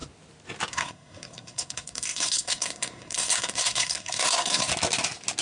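Upper Deck hockey card pack wrapper being crinkled and torn open: scattered crackles at first, then a dense run of rustling and crackling in the second half.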